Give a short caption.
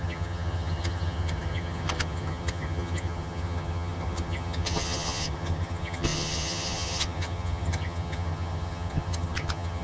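Wind rumbling steadily on the microphone, with scattered small clicks from the handheld camera.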